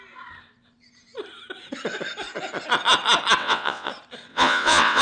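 A man laughing hard. Rapid bursts of laughter start about one and a half seconds in and build, growing louder, with the loudest bursts near the end.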